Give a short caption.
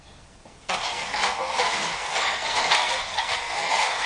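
Long-handled concrete float scraping and swishing across a freshly poured wet concrete floor in repeated strokes as the surface is smoothed.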